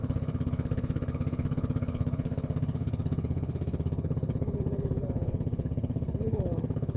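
Small engine of a motorized outrigger boat (bangka) running steadily under way, a loud, fast, even pulsing.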